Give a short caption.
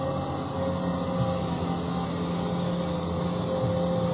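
Caterpillar hydraulic excavator's diesel engine running steadily.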